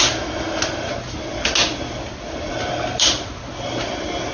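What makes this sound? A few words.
clicks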